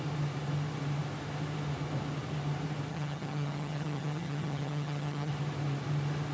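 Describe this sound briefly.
Steady low hum with hiss, the room tone of an interview-room recording before anyone speaks.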